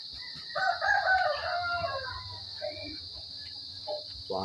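A rooster crowing once, starting about a second in and lasting under two seconds, over a steady high drone of crickets.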